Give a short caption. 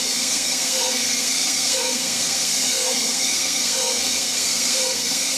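Steady hiss of an air mister blowing onto the cut of a small CNC lathe turning 6061 aluminium, over the hum of the running spindle and air compressor.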